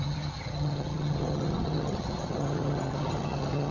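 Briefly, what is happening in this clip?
Wetland and thicket ambience.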